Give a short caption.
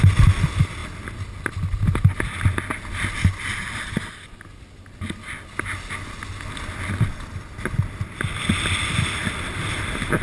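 Skis scraping and sliding over packed, bumpy snow, swelling and fading with each turn.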